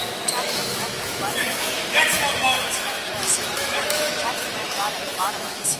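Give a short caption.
A basketball bouncing on a hardwood gym floor amid gym chatter.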